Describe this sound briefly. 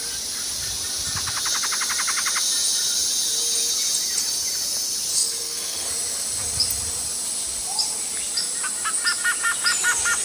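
Outdoor animal calls.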